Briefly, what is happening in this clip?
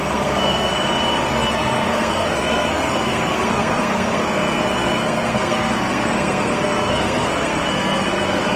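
Rubber extrusion and microwave vulcanization line running: a steady mechanical drone with several hum tones and a faint high whine that comes and goes.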